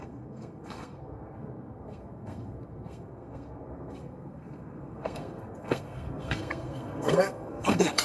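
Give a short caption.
Handling noises of work.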